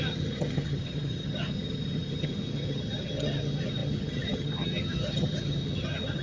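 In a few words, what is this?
whistle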